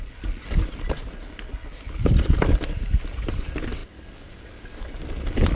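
Commencal Meta mountain bike riding down a rocky trail: a steady low rumble under repeated knocks and clatter as the tyres and suspension hit rocks. The heaviest knocks come about two seconds in, and it goes quieter for a moment around four seconds in.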